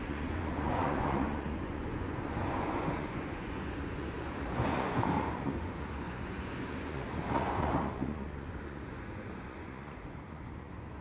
Freiham Bf., München, Deutschland - morning traffic Bodenseestrasse
Dense morning traffic in the Wild-West-Munich
Bayern, Deutschland